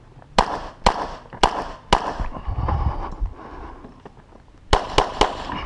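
Handgun shots from the shooter's own pistol: four shots about half a second apart, then after a pause of nearly three seconds a quicker string of three.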